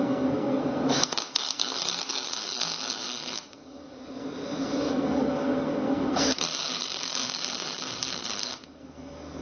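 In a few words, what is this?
welder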